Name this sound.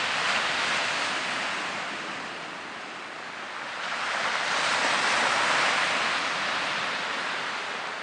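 sea waves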